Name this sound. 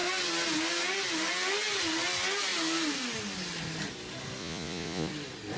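gunshot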